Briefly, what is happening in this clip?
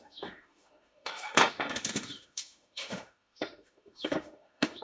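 Irregular clicks, taps and clattering knocks of hard plastic.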